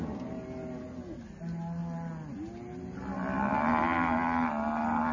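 A herd of cattle mooing, with several calls overlapping at different pitches. About three seconds in, one loud, drawn-out bellow holds for about two seconds.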